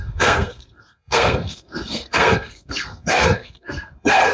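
A man breathing hard during push-ups, with a loud, breathy exhale about once a second, in time with the reps.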